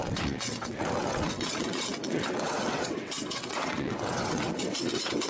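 A sailboat's engine running steadily under heavy wind noise on the microphone.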